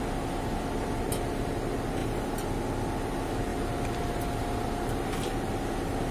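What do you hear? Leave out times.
Steady machinery hum and noise, with a few light clicks from a screwdriver and wires being handled.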